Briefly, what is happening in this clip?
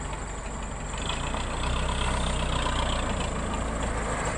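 Case backhoe loader's diesel engine running while the machine works with its pallet forks, the engine note rising and falling at times.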